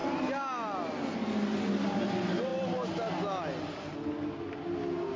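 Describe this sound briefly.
Several autocross race car engines running hard at once, overlapping engine notes at high revs.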